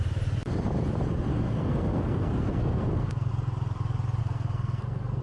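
Motorcycle taxi's small engine running steadily while riding, heard from the pillion seat, with a rougher rushing noise for a couple of seconds starting about a second in.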